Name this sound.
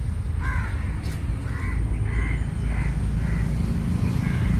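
crow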